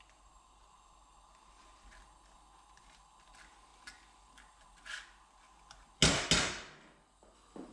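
Light taps and scrapes of a spoon against a glass jug and a frying pan as egg mixture is spread. Then two loud metal clanks of a pan being set down on the gas hob's grates, and a smaller knock near the end.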